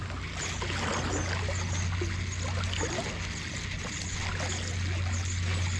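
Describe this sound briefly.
Small waves lapping and trickling among the rocks of the shoreline, over a steady low rumble.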